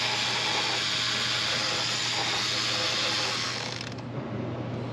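Cordless electric ratchet spinning steadily for about four seconds as it backs out an exhaust manifold bolt, then stopping.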